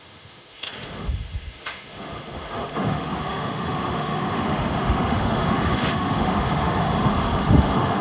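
Propane fish-fryer burner being lit under a charcoal chimney: a few clicks, then the gas flame builds over about two seconds and burns with a steady rushing noise.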